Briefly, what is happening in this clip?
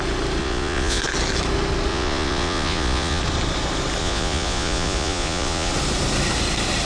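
Steady outdoor rumble.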